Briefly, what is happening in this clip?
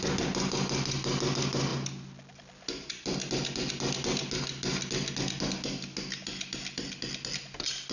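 Snap-off utility knife blade scraped rapidly back and forth across a phone's flexible-glass screen protector, a fast run of short scratchy strokes. It comes in several long spells with brief pauses.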